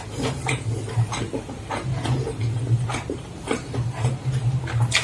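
Close-up eating sounds of fried noodles being chewed and slurped: a run of small irregular wet clicks, with occasional taps of a spoon and fork against a ceramic bowl, over a low steady hum.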